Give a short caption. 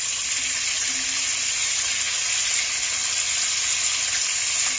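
Chicken browning in oil in an enamelled cast-iron pot, a steady sizzle as it is stirred with a wooden spoon.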